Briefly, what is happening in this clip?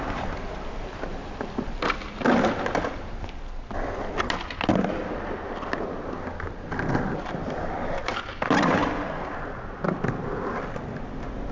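Skateboard wheels rolling on smooth concrete in a large hall, with sharp wooden clacks of tail pops and landings.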